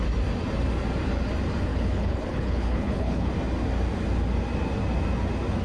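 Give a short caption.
WMATA Metrorail Breda 3000-series railcar running between stations, heard from inside the car: a steady loud rumble of wheels on track.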